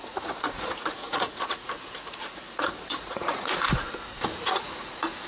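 Irregular light clicks and taps as the Keithley 2015 multimeter's loose plastic front panel and its wiring are handled and shifted, with one duller knock about three and a half seconds in.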